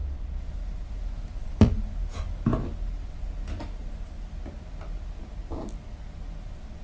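A few light clicks and taps from small tools and parts being handled at a workbench. The sharpest comes about one and a half seconds in, with a second one just after, over a low steady hum.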